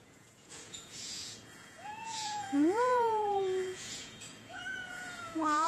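Domestic cat meowing: a faint meow about one and a half seconds in, then a long loud one that rises and falls in pitch, and another starting near the end.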